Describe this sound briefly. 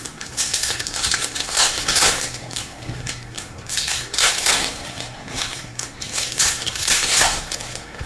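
Foil trading-card pack wrappers being torn open and crinkled.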